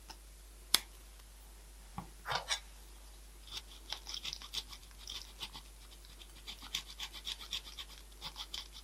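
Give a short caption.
Parmigiano Reggiano being grated by hand.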